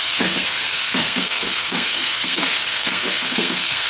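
Chopped onions sizzling in hot oil in a non-stick pan, stirred with a wooden spatula that scrapes and turns them about two or three times a second.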